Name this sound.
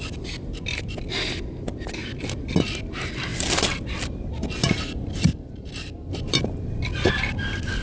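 digging bar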